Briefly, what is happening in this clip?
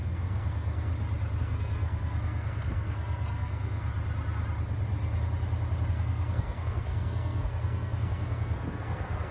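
Tow truck's engine running while driving, with tyre and road noise: a steady low rumble.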